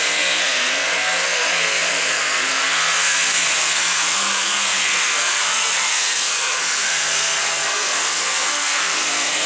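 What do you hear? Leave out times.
Modified tractor-pulling vehicle's engine running flat out under full load as it drags the weight sled down the track: a loud, steady drone that wavers slightly in pitch.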